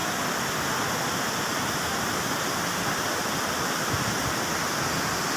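Large waterfall, with water cascading over rocks in a steady, loud rush.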